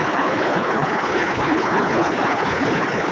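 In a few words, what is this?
river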